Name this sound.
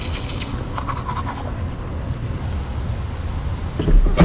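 keys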